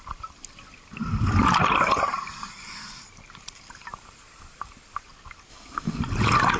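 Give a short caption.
Scuba regulator breathing heard underwater.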